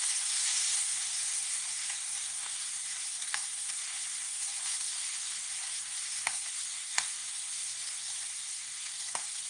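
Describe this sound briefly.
Chopped onion, tomato, garlic and green chilli frying in oil in a metal kadai, a steady sizzling hiss as the tomatoes cook down and release their water. A spoon stirs them, giving scattered sharp clicks as it scrapes and taps the pan.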